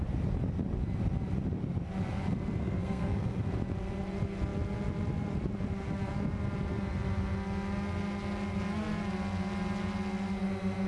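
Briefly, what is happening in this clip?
Cheerson CX-20 quadcopter's brushless motors and propellers whining at close range, heard from the camera on the drone. The pitch shifts as the throttle changes.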